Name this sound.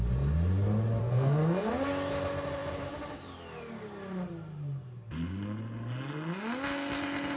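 car engine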